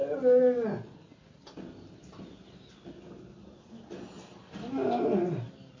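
Two drawn-out vocal calls, each about a second long and falling in pitch at the end: one just after the start, the other about four and a half seconds in.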